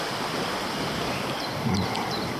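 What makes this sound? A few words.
outdoor ambience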